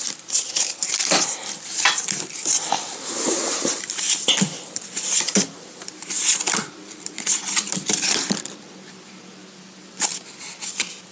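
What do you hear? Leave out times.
Pokémon trading cards being flipped through by hand: a run of papery flicks, slides and rustles of card stock.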